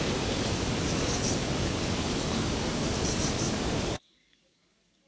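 A steady, loud rushing hiss that cuts off suddenly about four seconds in, followed by near silence.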